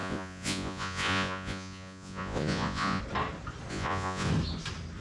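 Steel tool chest drawers sliding open and shut with tools clattering inside as they are rummaged through: a run of uneven knocks and clunks.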